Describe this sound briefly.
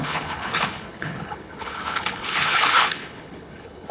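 Steel transfer-case parts being handled on a metal workbench: a few sharp metallic clunks and the rattle of the drive chain as it is slipped off the sprockets.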